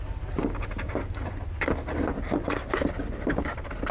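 Hands handling a cardboard smartphone box while unpacking it: scattered small taps and clicks of fingers and cardboard, about a dozen over a few seconds.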